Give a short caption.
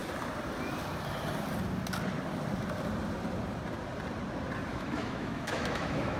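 Skateboard wheels rolling over concrete.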